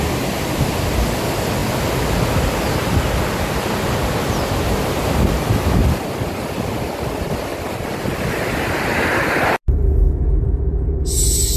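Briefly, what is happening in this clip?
Steady rushing of a rain-swollen river's rapids, a loud even roar of water with no distinct strokes.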